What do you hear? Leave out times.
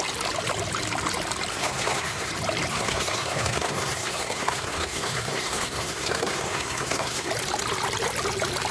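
Water from a small cascade pouring over rocks and splashing into a shallow pool, a steady unbroken rush.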